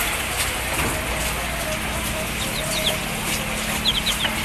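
Young Rhode Island Red and native chicken chicks peeping in a brooder: short, high, falling cheeps, scattered at first and then several in quick succession about four seconds in.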